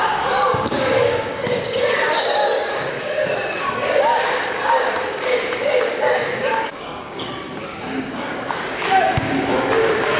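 Live gym sound at a basketball game: a basketball bouncing on the hardwood court as it is dribbled, with unclear voices from players and spectators echoing in a large gymnasium.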